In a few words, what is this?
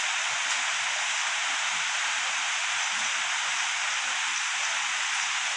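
ambient noise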